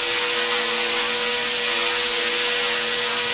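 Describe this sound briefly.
Align T-Rex 450 Sport electric RC helicopter hovering.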